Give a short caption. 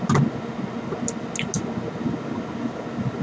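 Computer mouse button clicks, a handful of short sharp ones, some in quick pairs, over a faint hiss.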